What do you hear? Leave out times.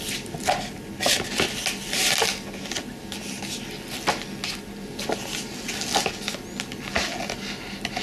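Glossy magazines and a guidebook being handled and leafed through on a wooden tabletop: pages turning and rustling, with scattered light taps and slides of paper on the table.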